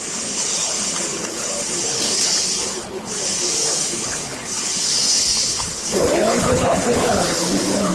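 A steady high-pitched hiss in three stretches, broken by two short gaps, over faint voices; several people talk louder near the end.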